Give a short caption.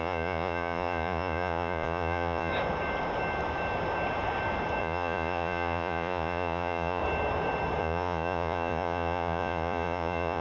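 Long freight train of loaded tank cars rolling slowly past, with a steady rumble of wheels on rail and a steady high-pitched squeal carried through.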